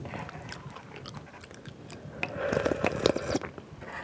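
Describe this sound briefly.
Close-miked eating sounds: spicy ramen broth being sipped and gulped from the cup and off a spoon, with swallows and chewing, in a string of short irregular slurps and clicks.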